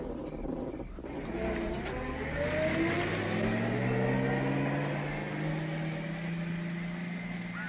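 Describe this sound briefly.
Taxi cab's engine revving up and pulling away.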